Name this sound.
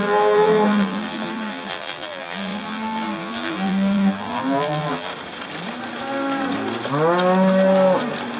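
cattle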